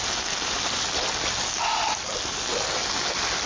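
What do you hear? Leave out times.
Pork sizzling in fat on a large cast-iron cauldron-lid grill: a steady crackling hiss with a few faint clicks.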